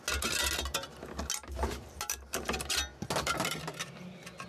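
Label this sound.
file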